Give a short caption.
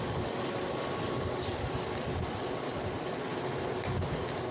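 Mixed vegetables sizzling in a stainless-steel pot as a wooden spatula stirs them, with a few sharp knocks of the spatula on the pot.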